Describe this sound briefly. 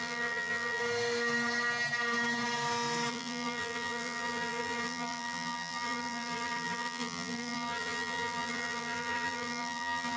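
CNC router's Hua Jiang spindle running steadily at 14,000 rpm, a high whine, as a 6 mm two-flute bit mills plywood. A hiss of cutting rises and falls as the cutter moves through the wood.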